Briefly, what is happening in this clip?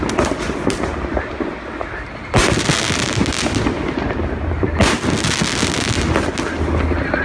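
A 25-shot, 2.5-inch aerial shell firework battery firing.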